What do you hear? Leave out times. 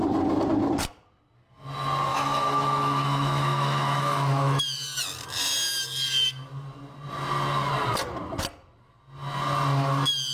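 Automatic aluminum channel letter bending machine working in cycles, its motors humming as it feeds and bends the aluminum strip.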